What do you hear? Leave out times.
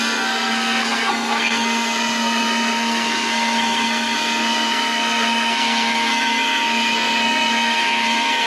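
Home-made CNC mill running a chamber-fluting program, scraping a flute into a rifle barrel's chamber with a thin high-speed-steel cutter: a steady high motor whine over a low steady hum.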